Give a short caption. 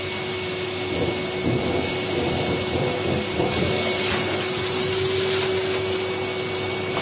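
Numatic Henry cylinder vacuum cleaner running steadily with a constant motor whine while its floor tool is pushed back and forth over carpet, sucking up clumps of dirt and fluff in repeated swells of hissing.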